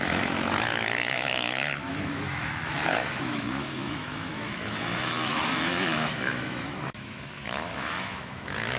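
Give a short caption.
Motocross dirt bikes racing past, their engines revving up and down through the gears, several bikes overlapping as they pass.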